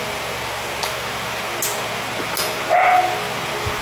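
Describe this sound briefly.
A dog barking.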